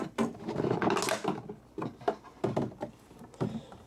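Stiff clear plastic packaging crackling and crinkling as a statue is pulled out of it by hand, loudest in the first second and a half, then a few lighter clicks and taps.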